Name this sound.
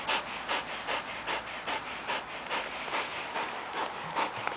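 dog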